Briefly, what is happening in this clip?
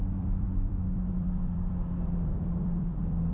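Nissan Silvia PS13 engine heard from inside the cabin, pulling through a gear with the revs climbing slowly.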